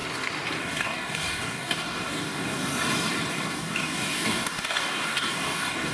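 Ice hockey play: skate blades scraping and carving on the ice, with several sharp clacks of sticks and puck and a dull thump about three quarters of the way through.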